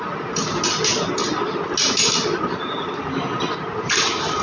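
Small knife cutting into a green papaya leaf stalk: a handful of short, crisp crunching scrapes. The sharpest come about two seconds in and just after four seconds.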